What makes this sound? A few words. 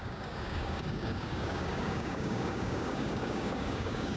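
electric locomotive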